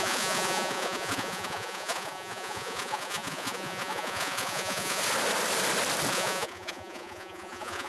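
Small sea waves breaking and washing up a sand-and-pebble beach, surging twice, with wind on the microphone. About six seconds in it cuts off suddenly to a much quieter stretch with a faint steady hum.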